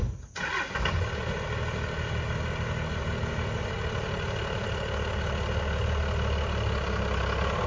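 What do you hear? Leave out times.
A Dodge Ram pickup's engine runs steadily at low speed as the truck, loaded with a camper, creeps forward.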